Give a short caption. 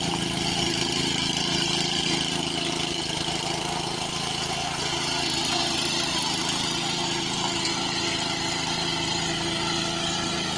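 Small walk-behind power tiller (power weeder) engine running steadily under load while tilling a flooded paddy field.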